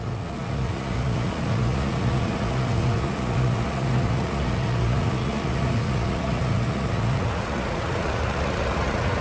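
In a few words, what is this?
engine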